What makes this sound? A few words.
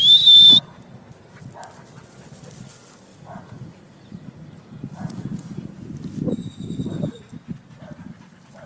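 dog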